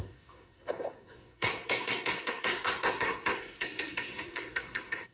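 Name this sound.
clicking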